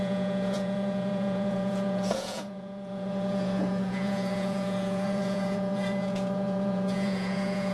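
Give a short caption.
Makita cordless driver running in long sustained runs as it drives screws into the wooden cabinet panels.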